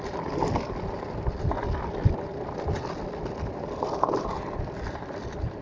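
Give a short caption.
Electric bike under way on its motor, a steady whine from the drive, with wind buffeting the microphone.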